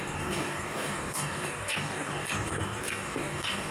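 Close-miked chewing of a mouthful of steamed white rice: a string of sharp, wet mouth clicks and smacks, about one every half second, starting a little over a second in, the first one loudest. A low steady hum runs underneath.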